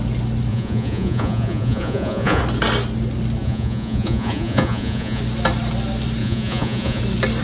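Bacon sizzling steadily in hot oil in a nonstick skillet, with a few light taps and scrapes of a wooden spatula. There is a short, louder burst of noise about two and a half seconds in.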